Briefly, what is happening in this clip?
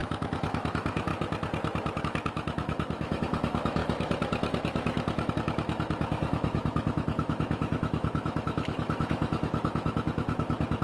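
John Deere two-cylinder tractor engine running steadily with an even, rapid firing beat.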